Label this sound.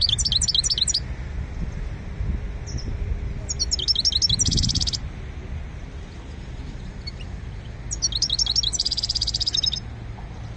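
songbird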